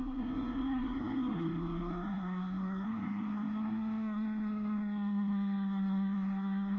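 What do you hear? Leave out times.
Honda CB500F's parallel-twin engine running under way.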